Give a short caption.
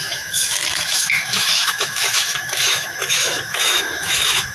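Off-camera kitchen handling noises while a sauce is being prepared.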